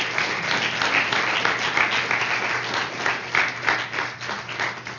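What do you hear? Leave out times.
Congregation applauding.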